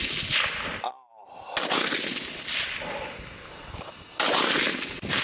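Three rifle shots from a scoped rifle, about two and a half seconds apart, each loud crack trailing off in an echo.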